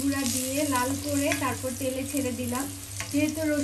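Garlic cloves sizzling in hot oil in a non-stick wok while a wooden spatula stirs them. A steady hum and a wavering pitched sound run over the frying throughout.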